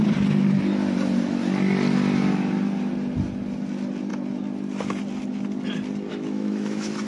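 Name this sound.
vehicle engine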